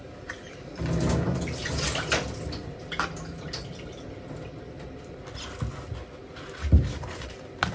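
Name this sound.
water tap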